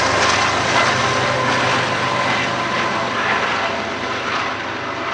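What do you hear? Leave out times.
BNSF diesel-electric freight locomotive at the rear of a grain train passing with its engine running, over the rumble of steel wheels on the rails.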